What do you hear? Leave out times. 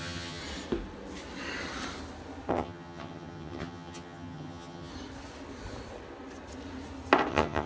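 Cut stone pebble tile pieces being handled and pressed into place.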